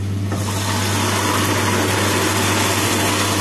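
Boiled chickpeas and their cooking water poured into hot frying masala in a kadai, setting off a loud, steady sizzle. It starts about half a second in and swells quickly.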